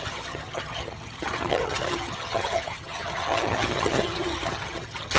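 Pool water splashing and sloshing as children thrash about in it, with a louder splash near the end.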